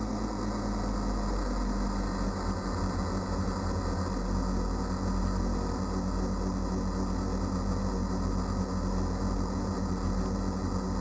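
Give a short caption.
DJI Phantom quadcopter's motors and propellers buzzing steadily in flight, picked up close by the GoPro mounted on the drone.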